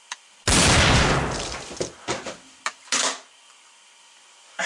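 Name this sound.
gunshot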